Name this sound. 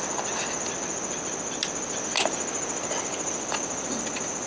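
gas cap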